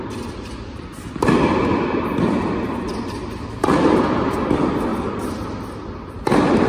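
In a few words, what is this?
tennis racket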